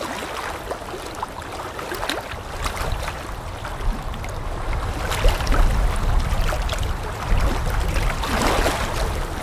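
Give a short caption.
Water trickling and gurgling in a goldfish aquarium, an uneven wet hiss that swells irregularly.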